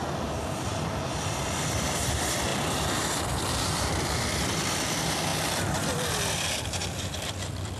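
Wind rushing over the microphone of a small camera hanging from a kite string: a hiss that builds about one and a half seconds in, flutters near the end and then cuts off abruptly.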